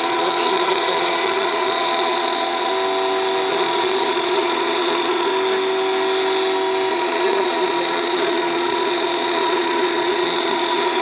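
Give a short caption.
Heavy farm machinery running flat out at constant speed: a loud, steady, high-pitched drone that holds one pitch throughout.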